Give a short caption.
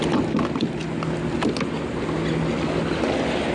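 Steady low engine hum holding one pitch.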